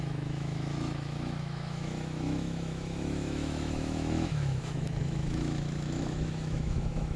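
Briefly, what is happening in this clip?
Small motorcycle engine running steadily under way on a rough gravel road, ridden from the seat.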